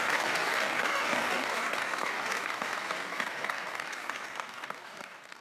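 Audience applauding, a dense steady clapping that fades out over the last few seconds.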